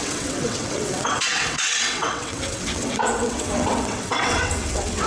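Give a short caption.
Puran poli flatbreads frying on a hot iron griddle: a steady sizzle with scattered sharp pops and crackles of spattering fat.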